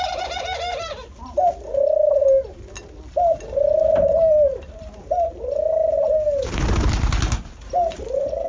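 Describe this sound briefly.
Ringneck doves cooing.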